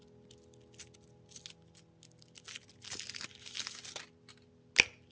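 Foil wrapper being peeled off a chocolate surprise egg by hand, crinkling and tearing in irregular bursts, busiest from about three to four and a half seconds in, with one sharp click near the end.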